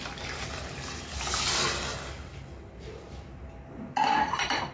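Stock poured into a stainless-steel pot of fried basmati rice, building over the first two seconds and then tailing off. A brief, louder clatter comes about four seconds in.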